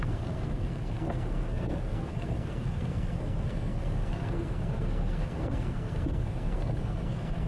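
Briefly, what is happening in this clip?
Freight train cars rolling past, a steady low rumble of wheels on rail heard from inside a vehicle, with scattered light ticks of rain on the vehicle.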